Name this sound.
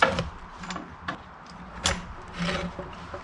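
chain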